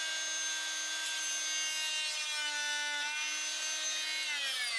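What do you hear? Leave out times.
Handheld oscillating multi-tool with a fine saw blade cutting away small bits of wood from a plank, running at a steady high pitch.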